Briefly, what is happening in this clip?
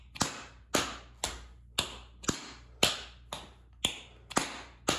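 Metal-plated tap shoes striking a concrete floor.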